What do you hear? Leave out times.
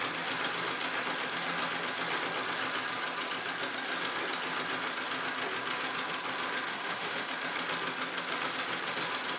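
Singer 66 treadle sewing machine stitching steadily at speed during free-motion quilting, the needle going rapidly up and down in an even mechanical rattle.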